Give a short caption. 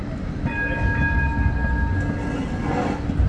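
Bombardier Flexity 2 tram sounding its warning horn.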